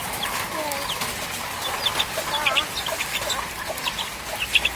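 Chickens clucking, with many short, high-pitched cheeps scattered throughout and a quick run of repeated clucks about halfway through.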